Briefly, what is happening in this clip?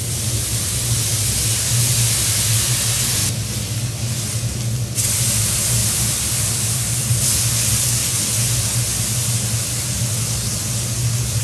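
White fish fillets frying on a hot teppanyaki iron griddle.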